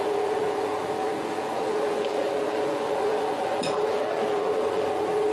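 A crane running steadily while it holds a prefabricated wall panel: a constant engine hum with a steady whine on top. A short knock about three and a half seconds in.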